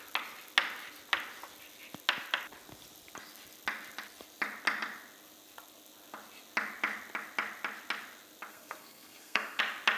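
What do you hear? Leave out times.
Chalk writing on a blackboard: quick clusters of sharp taps and short scrapes as each letter and symbol is formed, coming in bursts with brief pauses between them.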